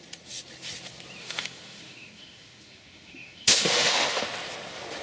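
A single shotgun shot fired at a mallard drake on the water, about two-thirds of the way in. It is sudden and very loud, the shot load spraying the water, and it trails off over a second or two.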